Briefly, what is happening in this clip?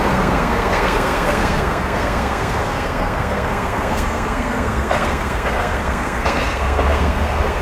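Double-deck commuter train rolling steadily across a rail overpass, heard as a continuous low rumble mixed with street traffic and a city bus passing below.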